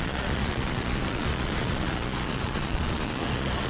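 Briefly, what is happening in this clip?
Steady rushing wind buffeting the microphone, with a low fluttering rumble and no breaks.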